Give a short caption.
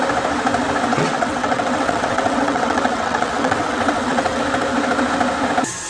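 Wood lathe running steadily with a rough, vibrating hum as the painted wooden workpiece spins.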